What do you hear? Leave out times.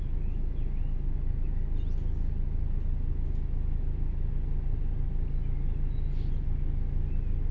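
Volvo B10BLE 6x2 city bus's diesel engine and ZF automatic gearbox running at a steady, even pace while the bus is under way, heard from inside the passenger area as a continuous low rumble. A few faint light rattles come through now and then.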